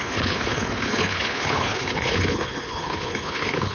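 KitchenAid electric hand mixer running steadily, its beaters whirring through cookie dough; near the end the motor's whine falls in pitch as it slows down.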